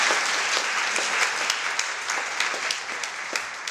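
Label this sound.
audience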